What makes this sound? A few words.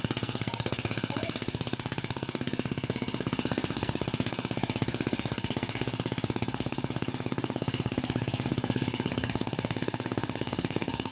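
tiller engine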